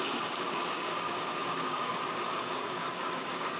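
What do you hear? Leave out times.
Model train running on the layout: the locomotive's electric motor hums and the wagon wheels rumble along the sectional track.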